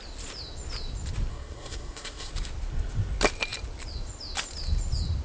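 A hand scraping and scattering dry leaf litter and wood ash on the forest floor, in crackly rustles and scratches, with one sharper crack a little past halfway. A bird sings two runs of short, quick falling notes behind it.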